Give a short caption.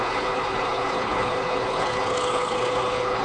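Drill press running steadily while its bit is plunged into a wooden strip again and again, boring a row of shallow half-inch holes.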